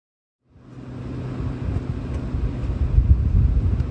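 A pickup truck's engine idling with a steady low hum, under wind buffeting the microphone. The sound fades in less than a second in.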